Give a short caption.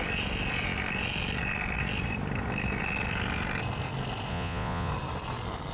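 Small electric grinder's abrasive wheel grinding the edge of a leaf-spring steel cleaver, a whining tone that wavers up and down as the blade is worked against the wheel.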